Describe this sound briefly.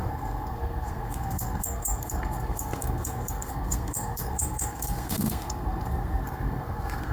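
Small metal clicks and taps as a steel tool is worked inside a Master Lock 220 padlock to take it apart, with one sharper knock late on, over a faint steady hum.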